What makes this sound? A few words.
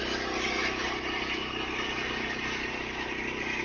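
machinery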